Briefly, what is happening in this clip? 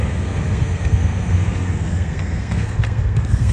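Footsteps of a person walking.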